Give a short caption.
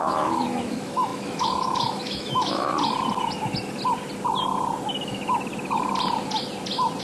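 Birds calling in the bush.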